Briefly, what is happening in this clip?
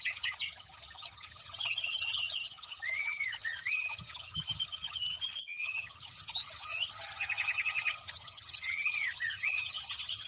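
Brown-chested jungle flycatcher (sikatan rimba dada coklat) singing a long, varied run of whistled phrases, slurred glides and quick trills, over the steady trickle of a running stream.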